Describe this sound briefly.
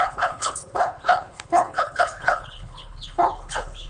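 A flock of chickens clucking as they feed.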